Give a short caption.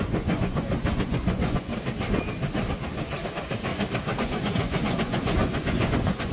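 Steam-hauled passenger train running, heard from an open carriage window: a steady rumble of the coaches and wheels on the track.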